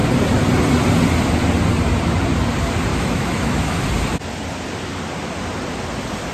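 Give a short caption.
Santiago Metro AS-02 train running through rain, its rumble over a steady hiss of rain.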